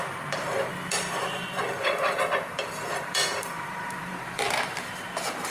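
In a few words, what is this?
spoon on pan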